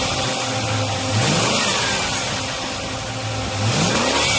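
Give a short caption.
Ford 351 Cleveland V8 idling.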